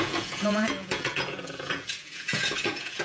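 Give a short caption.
Tap water running into a kitchen sink while dishes and metal utensils are washed by hand, with frequent clinks and knocks of glass and metal against the sink.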